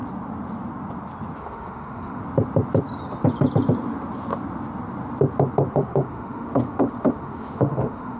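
Hammer blows on timber, about sixteen sharp knocks in quick runs of three to five, with short pauses between the runs.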